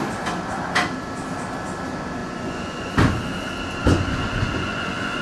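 Sendai Subway 2000-series electric train setting off from the platform: a few sharp clunks and low thuds, and a steady high whine that comes in about three seconds in.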